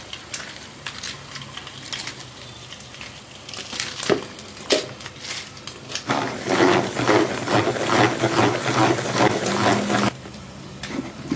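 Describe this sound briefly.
A head of lettuce being cut and torn apart with a knife on a wooden board, with crisp crunching and knife knocks.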